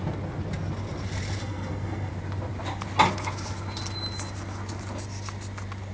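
Open passenger railcar rolling slowly, with a steady low hum and scattered light clicks and creaks. One sharp knock comes a little over two and a half seconds in.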